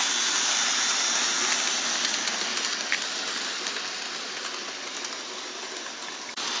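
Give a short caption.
Bachmann HO-scale 4-4-0 'The General' model steam locomotive running around a track oval at speed: a steady buzzy whir of its small three-pole motor and gears, with wheels running on the rails.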